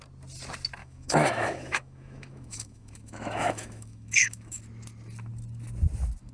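Scuffing and rustling of someone walking a leaf-strewn dirt path, in several short bursts over a low steady hum, with a dull thump near the end.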